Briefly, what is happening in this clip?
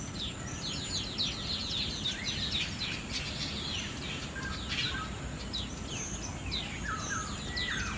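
A colony of weaver birds chattering.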